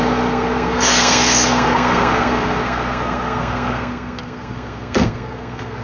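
A vehicle engine idling with a steady hum. A brief hiss comes about half a second in, a single sharp thump about four and a half seconds in, and a few light clicks near the end.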